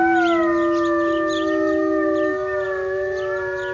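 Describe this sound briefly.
Wolves howling in chorus: several long howls overlap at different pitches, gliding slowly up and down.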